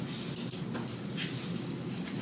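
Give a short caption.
A person moving about a small room: faint rustling and shuffling with a few light knocks and clicks.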